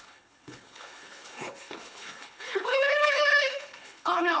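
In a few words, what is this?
human voice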